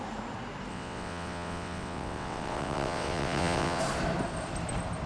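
Kawasaki Vulcan 400 V-twin running at idle through Marving aftermarket dual mufflers, a steady low exhaust note that grows louder a little past the middle and then eases off again.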